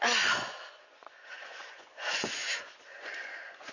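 A walker breathing hard close to the microphone, with three loud breathy exhales about two seconds apart and quieter breaths between.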